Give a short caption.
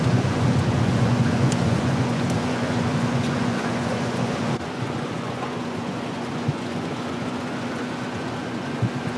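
A faint emergency-vehicle siren wailing in slow rises and falls over steady wet-street background noise.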